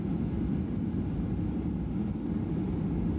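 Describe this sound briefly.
Steady low rumble in the cabin of a Boeing 737-800 rolling along the runway and taxiway after landing.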